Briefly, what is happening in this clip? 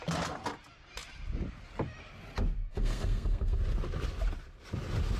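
Rubbish being rummaged through by hand in a plastic wheelie bin: plastic bags, paper and cardboard rustling and crinkling, with frequent knocks and clicks against the bin. Bursts of low rumble come and go throughout.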